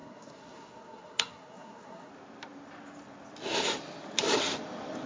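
3D-printed plastic parts being handled: a single sharp click, then two short scraping rubs of plastic on plastic. A low steady hum comes up near the end.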